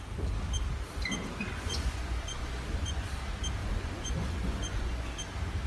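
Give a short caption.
Steady low rumble or hum.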